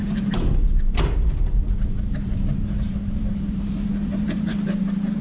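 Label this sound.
hum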